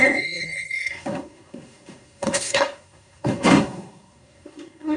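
A microwave oven beeping once, one steady high beep of a little over a second marking the end of its heating cycle. It is followed by three knocks and clunks, the loudest about halfway in.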